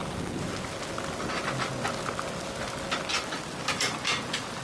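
Rain falling steadily, with a few sharp taps in quick succession a little past the middle, which are the loudest sounds.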